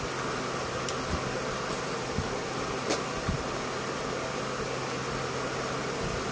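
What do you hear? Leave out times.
Steady electric machine hum, with a few light clicks and rustles from the leatherette bag pieces being handled on the table.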